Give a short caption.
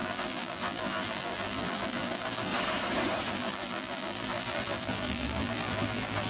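Home treadmill running with a steady mechanical rattle and hum from its belt and rollers, under repeated footfalls on the belt.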